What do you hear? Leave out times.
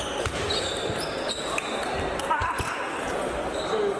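Table tennis rally.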